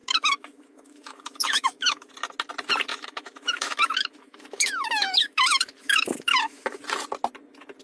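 Runs of short, high-pitched squeaks, many of them gliding down in pitch, with brief pauses between runs.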